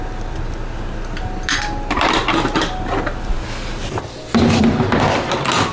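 Large aluminium rice steamer being lifted off the wok and set down: metal knocks, scrapes and cloth rustling in two bouts, the loudest about four and a half seconds in.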